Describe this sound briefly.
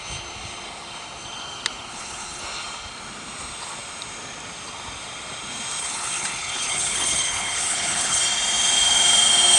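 Freewing A-10 radio-control jet's twin 80mm electric ducted fans whining on a flyby.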